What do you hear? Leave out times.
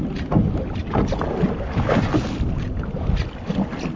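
Water slapping and lapping in irregular small splashes against the hull of a drifting fishing boat, with wind on the microphone.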